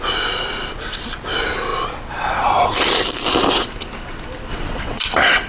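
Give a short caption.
Close-up eating sounds.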